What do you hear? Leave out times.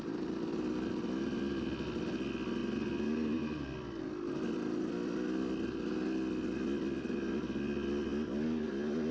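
KTM two-stroke dirt bike engine under way on a dirt trail, its revs rising and falling as the rider works the throttle.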